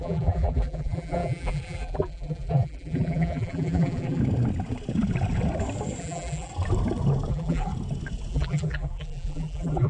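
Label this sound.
diver's regulator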